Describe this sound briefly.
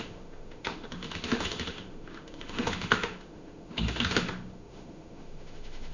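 Typing on a computer keyboard in a few short bursts of key clicks with pauses between.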